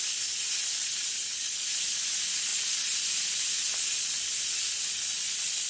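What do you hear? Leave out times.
DC TIG welding arc from a YES Welder TIG-250P on quarter-inch steel.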